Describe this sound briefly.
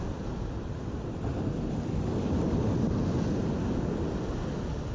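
Ocean surf breaking and washing up the beach, with wind buffeting the microphone. The rush rises and falls in long surges.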